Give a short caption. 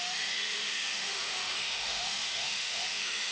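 Chainsaw cutting up in a tree, revving up and falling back again and again as it works through limbs.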